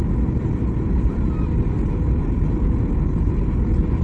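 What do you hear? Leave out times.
Steady low roar of engines and airflow inside a Boeing 737 cabin on final approach.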